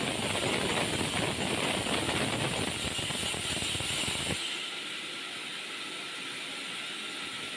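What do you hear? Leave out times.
Large vertical band saw ripping timber: three loud cutting passes.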